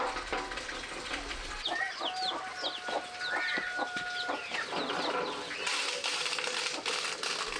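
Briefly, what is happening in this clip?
Farmyard chickens clucking and birds chirping.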